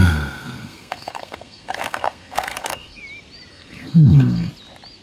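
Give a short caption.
Woodland ambience of small birds chirping in short repeated calls.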